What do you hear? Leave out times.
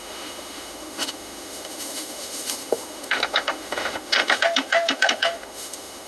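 Oil film strength test machine: a few clicks and knocks as it is set up.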